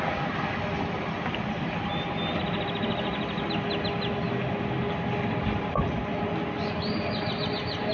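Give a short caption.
Distant KCS diesel locomotive of a work train running, a steady rumble with a faint hum.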